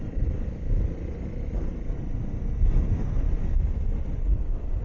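Adventure motorcycle riding along a gravel road at moderate speed: the engine runs steadily under a heavy, fluctuating low rumble of wind and road noise on the microphone.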